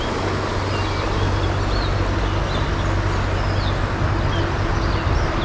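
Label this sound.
stream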